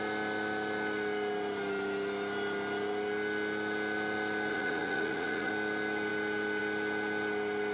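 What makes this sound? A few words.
crane engine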